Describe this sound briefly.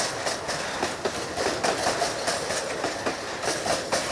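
Freight train of railway tank wagons rolling past close by: steel wheels clicking and clacking over the rail joints in a steady, continuous stream.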